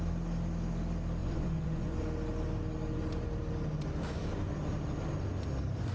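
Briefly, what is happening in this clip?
Kato NK-200H truck crane's diesel engine running steadily under load while it hoists a concrete bucket, heard from inside the operator's cab.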